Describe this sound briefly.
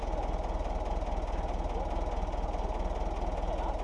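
Andoria diesel engine mounted on a makeshift stand, running steadily with a fast, even beat.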